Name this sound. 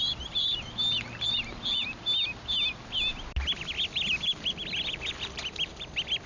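duckling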